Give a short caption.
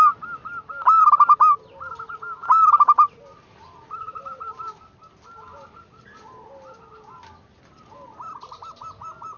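Zebra dove (perkutut) singing.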